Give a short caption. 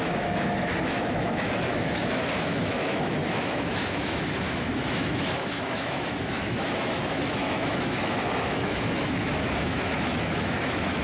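A freight train of loaded fuel tank wagons rolling steadily past behind a Bombardier TRAXX diesel-electric locomotive pulling away, with the wheels clattering over the rail joints.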